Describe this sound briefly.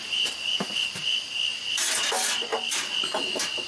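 Night insects trilling in a steady, evenly pulsing high tone.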